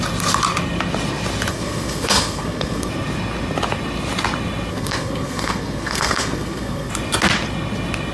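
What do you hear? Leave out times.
Sparse clicks and taps as a dachshund moves about and sniffs at a hard floor.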